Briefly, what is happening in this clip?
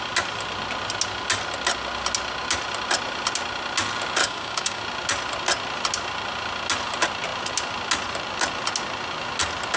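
Kodak 760H carousel slide projector running on the bench after being serviced and plugged in: a steady hum from the motor.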